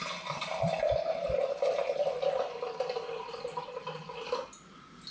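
Wine poured from a glass bottle into a wine glass, a steady trickling pour that stops about a second before the end.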